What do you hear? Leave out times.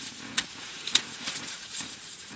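Hands slapping, clasping and rubbing together in an elaborate handshake.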